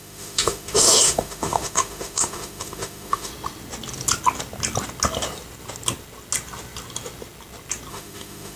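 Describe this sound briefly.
Close-up mouth sounds of eating peeled black grapes.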